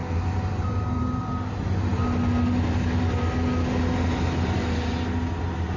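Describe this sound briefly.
CAT hydraulic excavator's diesel engine running steadily as the machine digs and swings.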